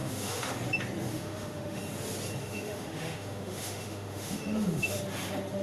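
Steady background hum and hiss, with a few faint short beeps, likely from the karat analyzer's keypad as its button is pressed and the display changes readings.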